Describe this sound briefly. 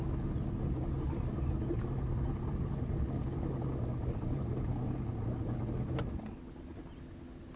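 Bass boat outboard motor running steadily at low speed with a constant low hum.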